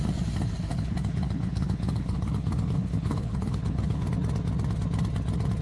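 Engine running steadily and loudly, with a fast, even pulse.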